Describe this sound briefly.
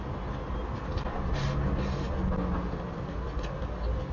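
Close-miked chewing of a mouthful of rice, with short wet mouth clicks and smacks, over a steady low rumble.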